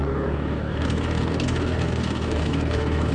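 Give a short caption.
Farm tractor engine running steadily under load while pulling a tine cultivator through soil, with now and then a short rattle or knock from the implement.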